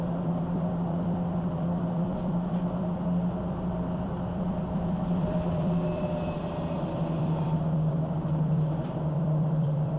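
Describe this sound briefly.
MAN NG 313 articulated bus (Lion's City G) under way, heard inside the passenger cabin: its six-cylinder diesel engine drones steadily, and a whine from the ZF gearbox rises and falls as the bus speeds up and slows, with a few faint rattles.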